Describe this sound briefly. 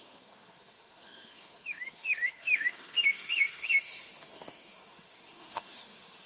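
Pale-breasted thrush singing.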